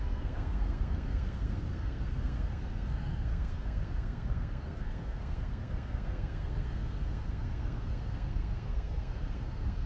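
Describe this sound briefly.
Steady city street traffic noise from road vehicles, dense and weighted to the low end.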